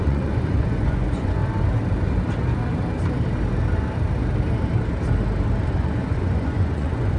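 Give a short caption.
Steady rumble of a Boeing jetliner's cockpit on final approach, from airflow and the engines, with a few faint clicks.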